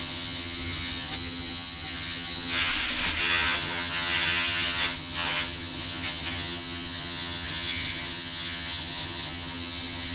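Wood lathe running steadily, its motor giving a high whine over a low hum, while a rag is held against the spinning oak top to rub in dye. A couple of sharp ticks come near the end.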